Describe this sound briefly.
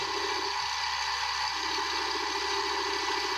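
Drill press running with a non-woven abrasive wheel, a brass part held against the wheel to polish it.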